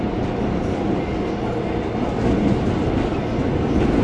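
1981 Kawasaki subway-surface trolley car running on rails, heard from inside the passenger cabin: a steady rumble of wheels on track that grows a little louder about two and a half seconds in.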